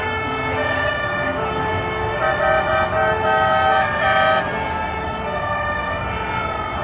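Several fire engine sirens and two-tone horns sounding together: overlapping steady tones with slow wailing rises and falls, and a horn switching back and forth between two notes in the middle, over the low rumble of passing vehicles.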